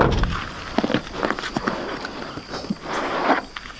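A pickup truck door clunks sharply just after the start, followed by scattered clicks and rustling as plastic tackle boxes are handled, with footsteps.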